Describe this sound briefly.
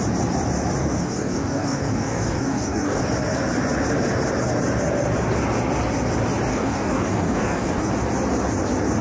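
Steady outdoor background hum with a high, even insect drone.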